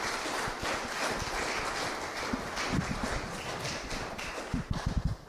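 Congregation applauding: steady clapping throughout, with a few low thumps near the end.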